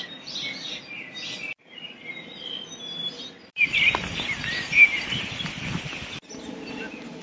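Small birds chirping over faint outdoor background noise. The sound drops out abruptly several times, and the middle stretch is louder and noisier.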